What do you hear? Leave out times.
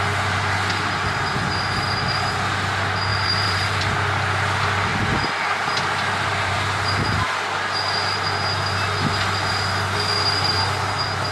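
Bulldozer's diesel engine running steadily under work.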